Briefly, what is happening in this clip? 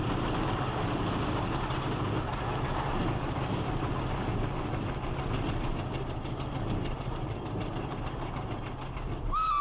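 Fowler agricultural steam traction engine No. 9689 running past and drawing away, its working noise slowly fading.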